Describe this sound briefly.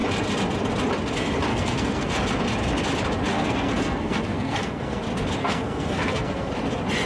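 K 92 steam locomotive running with the train, heard from right behind it.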